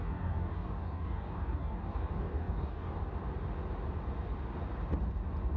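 Steady low rumble of a car on the road, with engine and tyre noise heard from inside the cabin.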